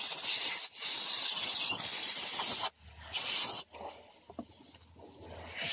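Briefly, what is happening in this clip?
Compressed-air blow gun hissing in long blasts as it blows sand and dirt off a vehicle's floor wiring connectors.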